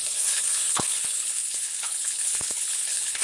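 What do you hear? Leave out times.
A few clicks of a utensil in a frying pan.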